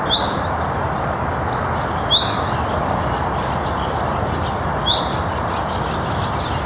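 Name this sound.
bird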